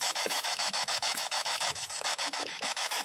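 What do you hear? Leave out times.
P-SB7 spirit box sweep radio scanning rapidly through stations.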